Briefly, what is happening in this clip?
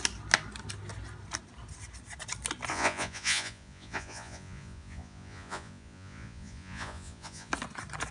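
Paper envelopes and photocards handled by hand.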